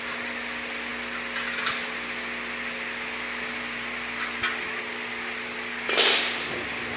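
Small steel bolts and frame parts being handled and fitted into a steel machine stand: a few light metal clicks, then a short louder clatter about five and a half seconds in, over a steady hum.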